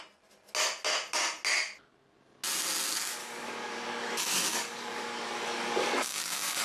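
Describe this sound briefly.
A string of edited workshop sounds.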